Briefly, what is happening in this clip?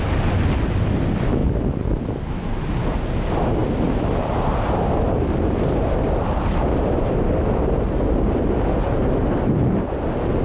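Loud, steady wind rushing over the microphone in skydiving freefall.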